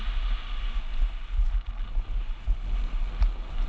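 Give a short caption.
Mountain bike descending a dirt and gravel downhill trail, filmed by an action camera on the rider: heavy wind noise rumbling over the camera's microphone with tyres hissing and crunching on loose gravel and the bike knocking over rough ground.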